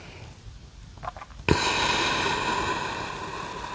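A woman's long audible breath out, starting suddenly about one and a half seconds in and slowly fading away, taken while holding a yoga pose.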